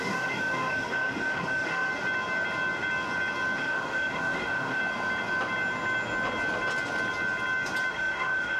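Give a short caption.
Railroad crossing warning bell ringing continuously in rapid, even repeated strokes, its steady metallic tones sounding while the crossing signals are active.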